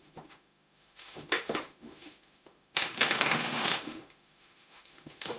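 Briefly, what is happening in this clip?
A deck of tarot cards shuffled by hand: a patter of soft card clicks.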